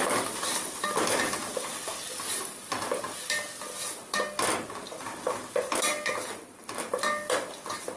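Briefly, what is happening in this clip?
Wooden spatula stirring sautéed tomato, onion and garlic in a metal pot, scraping and knocking irregularly against the pot over the sizzle of the frying vegetables.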